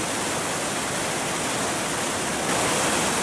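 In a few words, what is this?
river rapids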